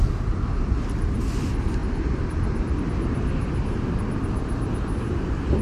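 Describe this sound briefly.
Low, irregular rumbling outdoor background noise.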